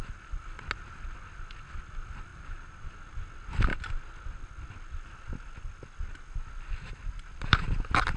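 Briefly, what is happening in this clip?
Specialized Stumpjumper mountain bike ridden over concrete and asphalt, making steady tyre and drivetrain noise.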